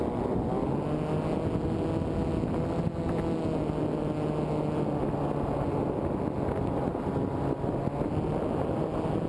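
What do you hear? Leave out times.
Motor and propeller of an FPV flying wing heard from the onboard camera in flight.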